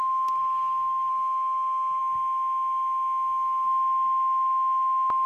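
The National Weather Service warning alarm tone, one steady 1050 Hz tone held unbroken, sounding from a Midland weather alert radio's speaker as a test activation.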